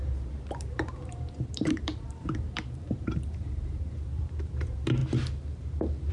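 Ketchup being squeezed out of a plastic squeeze bottle, squelching in irregular short bursts, the loudest about five seconds in, over a low steady hum.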